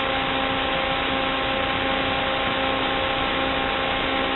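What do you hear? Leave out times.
Steady hiss with a constant hum of several fixed tones, unchanging throughout: electrical noise on the audio channel of an analog FPV video receiver, as recorded by the DVR.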